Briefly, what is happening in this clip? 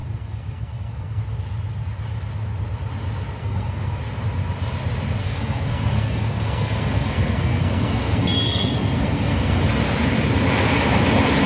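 Diesel locomotive hauling a parcel train approaches and passes close by.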